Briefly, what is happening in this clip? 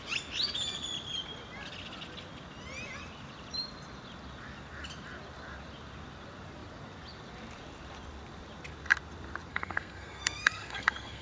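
Ducks quacking and other birds calling in short chirps and whistles over a steady low rumble.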